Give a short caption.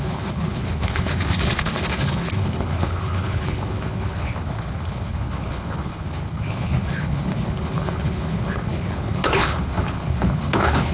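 Fried tilapia simmering in escabeche sauce in a pan, the sauce bubbling and sizzling steadily.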